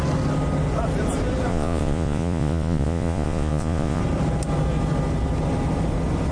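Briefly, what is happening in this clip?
Steady low drone of a coach bus's engine and road noise heard from inside the moving bus's cabin.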